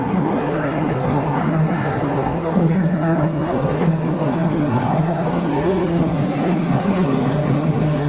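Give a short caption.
A Hawker Siddeley H5 subway train pulling into an underground station: a loud rush of wheels and motors as the cars run in along the platform, easing off as the train slows and stops.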